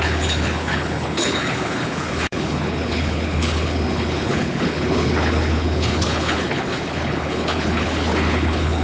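Assembly-line machinery ambience: a steady low hum and rumble of conveyors and automated stations, with scattered mechanical clicks and one sharp metallic clank about one and a half seconds in.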